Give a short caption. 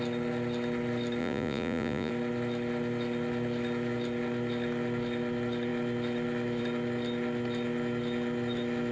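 Power feed motor on an X2 mini mill running with a steady hum as it drives the table along.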